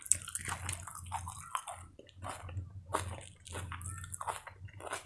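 A person chewing and smacking her lips, a run of short wet mouth clicks about three times a second.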